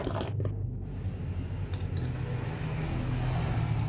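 Steady low rumble of a motor vehicle engine running on the road outside, with a few light handling clicks.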